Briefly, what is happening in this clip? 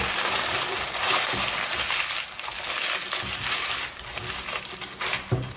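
Parchment baking paper crinkling and rustling as it is rolled up by hand around a flat cooked zucchini omelette.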